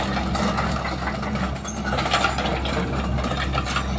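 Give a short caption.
Tracked excavator's diesel engine running.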